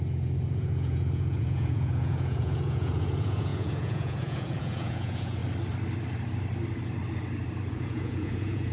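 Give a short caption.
Diesel-electric locomotive GEK4043 and its passenger coaches passing.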